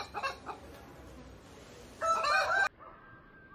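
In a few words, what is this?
animals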